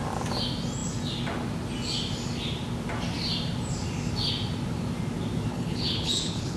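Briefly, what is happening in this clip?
Birds chirping.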